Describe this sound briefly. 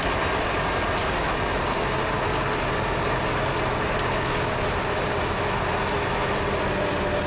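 Cabin noise of a Scania CN270UB city bus under way: the diesel engine running with a drivetrain whine that rises and falls in pitch as the bus speeds up and slows, over steady road and tyre noise. A few light rattles from the interior.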